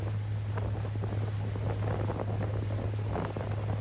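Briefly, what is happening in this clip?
Tour boat's engine running with a steady low drone, under wind buffeting the microphone and the rush of water churned up by the boat.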